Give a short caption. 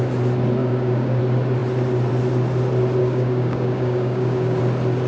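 Steady low hum of room noise, with faint soft rubbing of pastel on paper as colours are blended.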